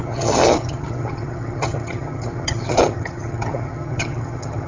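Close-up eating sounds: Indomie instant noodles slurped in twice, about half a second and three seconds in, with small wet chewing clicks between, over a steady low hum.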